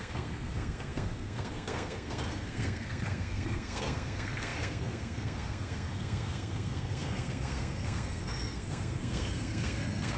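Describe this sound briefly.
Freight train of covered grain hopper wagons rolling past close by: a steady low rumble from the wheels, with a running clatter of sharp clicks as the wheels pass over rail joints.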